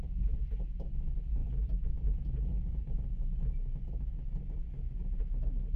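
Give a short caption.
Steady low rumble of a moving cable-lift ride.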